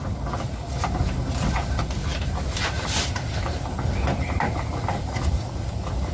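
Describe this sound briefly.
Handling noise of a collapsed, zip-tied rubber air spring being worked up into a pickup's rear coil spring: scattered scuffs and light knocks.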